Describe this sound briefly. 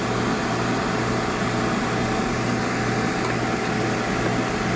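Refrigerant recovery machine running steadily, its compressor pulling R-22 out of an air-conditioning system into a recovery tank: an even mechanical noise over a constant low hum.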